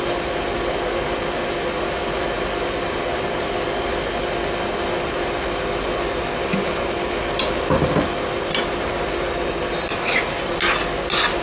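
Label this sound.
spatula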